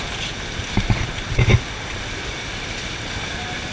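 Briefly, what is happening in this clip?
People wading and stepping over wet rocks in a shallow cave stream.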